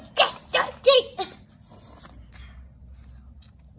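A child speaking briefly, then only a faint, steady low background rumble.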